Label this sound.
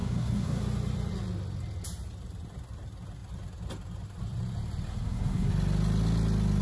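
heavy machinery engine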